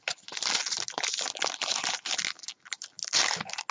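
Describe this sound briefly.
Packaging torn open by hand: a trading-card box is opened and its foil pack wrapper is ripped and crinkled.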